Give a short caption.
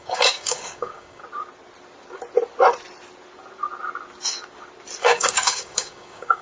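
Light metallic clicks and rattles from a metal helping-hands soldering stand being handled and repositioned, its jointed arms and alligator clips knocking together, in irregular clusters with short pauses between them.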